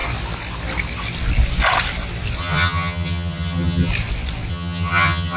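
Water splashing as fish thrash in a cast net being hauled up out of shallow pond water, in a few short separate bursts, the loudest about one and a half seconds in.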